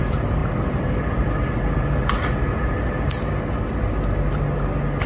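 A few light clicks and handling rustle as a DB9 serial cable plug is pushed onto the connector of a small adapter board, the sharpest click about halfway through. A steady low hum sits underneath.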